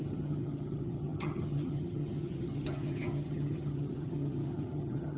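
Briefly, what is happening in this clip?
Chicken breasts sizzling on the hot grates of a Traeger Timberline 850 pellet grill as they are lifted off with metal tongs, with a few short clicks of the tongs against the grate. A steady low hum runs underneath.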